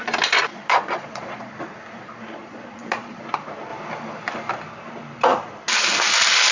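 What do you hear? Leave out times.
Home cooking sounds.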